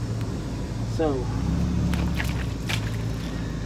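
A steady low hum with a few light clicks and footsteps as someone moves around.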